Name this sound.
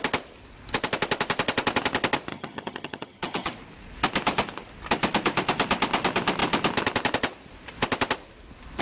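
machine gun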